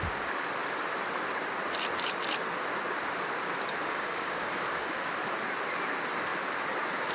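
Steady rush of a fast-flowing river over stones, with a few faint clicks about two seconds in.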